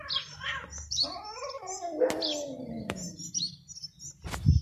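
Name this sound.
birds and cats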